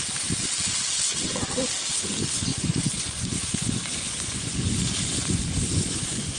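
Bacon-wrapped sausages frying bacon side down in a hot pan with no added fat, a steady crackling sizzle.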